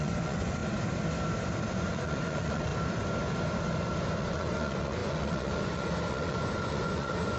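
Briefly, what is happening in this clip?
John Deere T660i Hillmaster combine harvester running steadily: a low engine drone over dense machine noise.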